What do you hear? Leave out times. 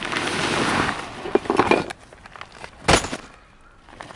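Nylon hiking backpack being handled and unpacked.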